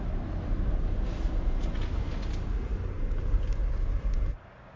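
Steady low rumble and rattle inside a moving passenger rail car, with a few sharp clicks. It stops abruptly about four and a half seconds in, leaving only a faint hiss.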